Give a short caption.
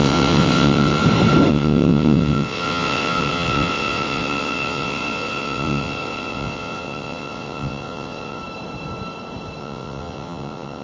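Siemens Class 700 Desiro City electric multiple unit arriving and braking to a stop at the platform: its traction whine falls in pitch as it slows, with wheel and brake noise.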